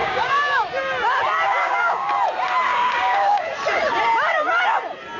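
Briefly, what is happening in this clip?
Crowd of spectators and players shouting and cheering during a youth football play, the voices high-pitched and overlapping.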